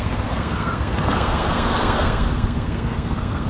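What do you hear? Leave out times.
Small waves washing onto a sandy beach.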